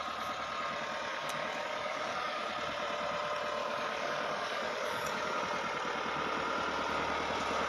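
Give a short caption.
Massey Ferguson 375 tractor's four-cylinder diesel engine running steadily.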